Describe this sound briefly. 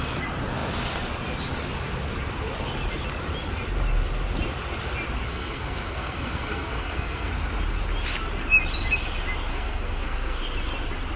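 Steady low wind rumble on the microphone.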